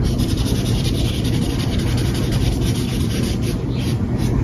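Felt-tip art marker rubbing on paper in quick repeated strokes: a soft, steady scratching as the marker colours in.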